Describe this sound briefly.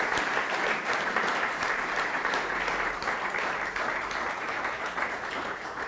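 Audience applauding.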